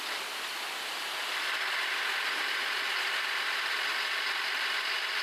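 JR Shikoku 1000-series diesel railcar approaching slowly, its engine and running gear growing louder about one and a half seconds in, then holding steady.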